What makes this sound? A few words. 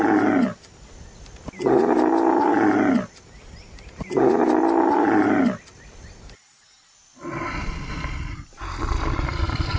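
animal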